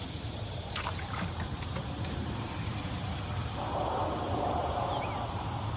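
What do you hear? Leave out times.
Steady wind and water noise around a small fishing boat.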